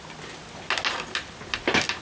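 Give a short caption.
Light, irregular clicks and rattles of the small plastic and metal parts of a dismantled RCD being handled and turned over in the fingers.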